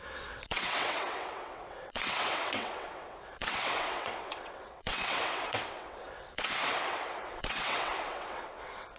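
Six shots from a Smith & Wesson M&P9 9mm pistol, about a second and a half apart, each with a long trailing echo. A fainter sharp click follows some of the shots.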